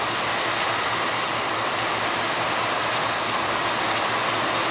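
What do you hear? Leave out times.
Claas Lexion 660 combine harvester threshing barley and unloading on the move, with a John Deere 6195R tractor running alongside: a steady mechanical drone and rush that grows gradually louder.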